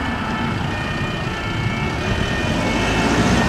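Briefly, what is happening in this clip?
German fire engine two-tone horn (Martinhorn) sounding, alternating between a high and a low note, growing steadily louder as it approaches, over the noise of vehicle engines and road.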